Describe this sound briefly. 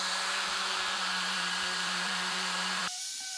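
Random orbital sander sanding a particle board and plywood countertop blank, with a dust-extraction vacuum hose attached.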